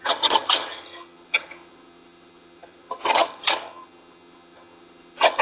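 Small metallic clicks and ticks in four short clusters as a hex key works small screws loose and they are handled.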